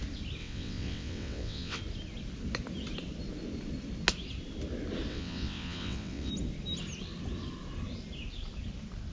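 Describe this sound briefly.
Songbirds chirping in the woods, short calls scattered all through, over a steady low rumble.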